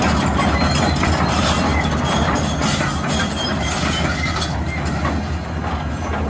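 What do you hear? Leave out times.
John Deere 450D LC hydraulic excavator travelling on its 36-inch steel triple-grouser tracks. Its diesel engine runs steadily under a continuous clatter of clanks from the track chains and rollers.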